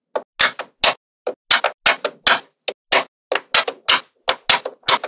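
Small magnetic metal balls clicking as strips of them are snapped together one against another: sharp, irregular clicks, some in quick pairs, about four a second.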